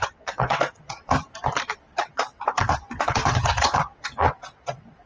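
Typing on a computer keyboard: irregular runs of key clicks, busiest about three to four seconds in and thinning out near the end.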